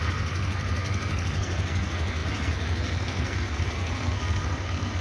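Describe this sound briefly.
Diesel-hauled passenger train pulling slowly out of the station, its coaches rolling past with a steady low engine rumble.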